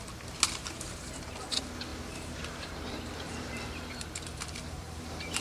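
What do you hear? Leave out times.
Dry twigs and branches snapping and rustling as an African elephant breaks them off a tree with its trunk while browsing: a few sharp cracks.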